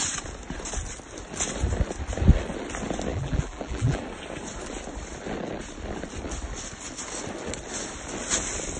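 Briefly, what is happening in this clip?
Mules and horses walking a wooded trail, hooves stepping through dry leaves in irregular thuds.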